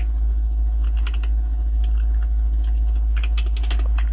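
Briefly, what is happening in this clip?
Typing on a computer keyboard: keys clicking in short, irregular runs, over a steady low hum.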